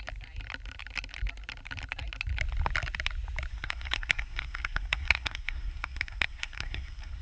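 Raindrops tapping hard and irregularly on the camera and a plastic rain poncho, many sharp ticks a second. A steady low rumble runs underneath and grows from about two seconds in.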